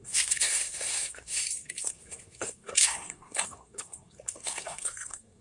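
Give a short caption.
River water sloshing and splashing in a plastic gold pan as it is dipped and swirled for gold panning, with drips between. The sound comes in irregular bursts.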